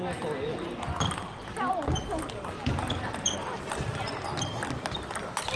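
Table tennis rally: the ball clicks sharply off the paddles and the table, one hit every second or so.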